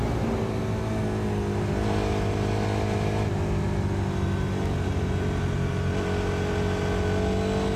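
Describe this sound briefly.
KTM RC8 V-twin engine heard from an onboard camera while lapping a circuit. The engine note climbs under throttle and falls back with gear changes and off-throttle.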